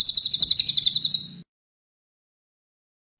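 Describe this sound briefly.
Cililin songbird singing.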